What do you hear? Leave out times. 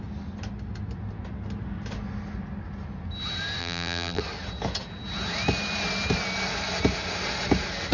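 Cordless drill running in bursts against a solar attic fan's metal mounting bracket, driving the fasteners that hold the fan in place.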